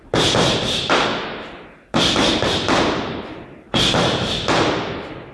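Punches and kicks landing on foam training sticks: loud thuds in pairs, a new pair about every two seconds, each trailing off slowly.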